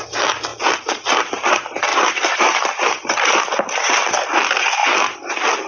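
Close-miked crunching of refrozen shaved ice with mixed berries being chewed: a continuous run of crisp crunches, about two or three a second.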